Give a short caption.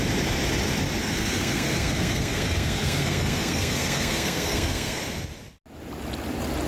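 Ocean surf breaking and washing up a sandy beach, with wind rumbling on the microphone.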